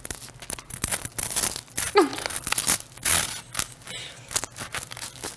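Serrated bread knife sawing back and forth through a toasted grilled cheese sandwich, the blade rasping and crunching through the crisp crust in quick, irregular strokes. The knife struggles to cut through.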